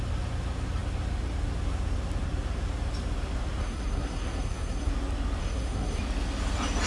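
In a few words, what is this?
electric locomotive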